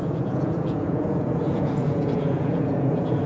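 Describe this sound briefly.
Steady engine hum of a motor vehicle running, swelling slightly and easing off again.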